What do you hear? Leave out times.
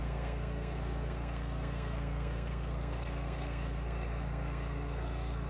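Electra AAA airless arc gouging rod burning on DCEN against a steel excavator bucket's cutting edge.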